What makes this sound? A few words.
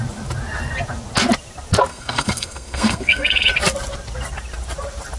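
bird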